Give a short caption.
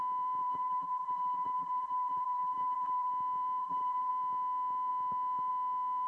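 Continuous 1 kHz television test tone, held at one steady pitch without a break, over faint hiss.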